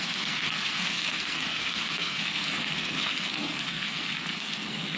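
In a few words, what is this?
rain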